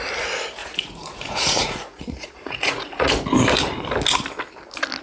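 Close-miked eating: irregular chewing and biting of fried pork chop with rice and gravy, a string of short wet mouth and food sounds.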